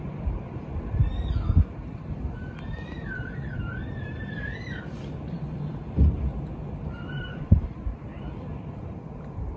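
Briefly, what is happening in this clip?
Drawn-out, wavering animal calls that rise and fall in pitch.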